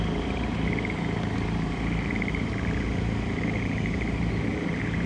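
Frogs calling from flooded rice paddies: short trilling calls repeating over and over, over a low steady hum.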